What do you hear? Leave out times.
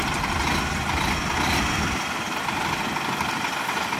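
Heavy diesel earthmoving machinery running continuously, its engine note rising and falling under load, with a few short sharp noises.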